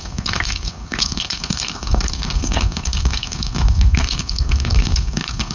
Weak Water Dripping
dripping, drops, nature, water